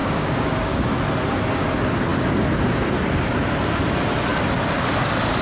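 Ocean surf breaking and washing up the shore, a steady rush, with wind buffeting the microphone.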